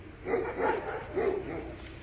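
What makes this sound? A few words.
dog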